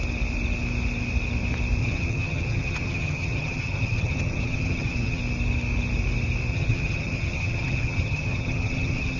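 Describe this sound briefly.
Crickets trilling in one steady, unbroken high note, over a low rumble.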